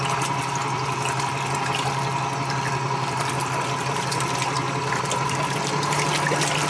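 Homemade electric outboard, a permanent-magnet DC motor driving a Suzuki outboard's lower unit and propeller, running at part throttle, well under half power. Its propeller is churning and splashing the water over a steady motor hum. The hum rises a little in pitch and loudness near the end as the throttle is eased up.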